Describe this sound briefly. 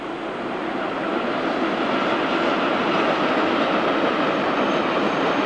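Loaded iron ore train hauled by an MTAB Dm3 three-section electric locomotive rolling past.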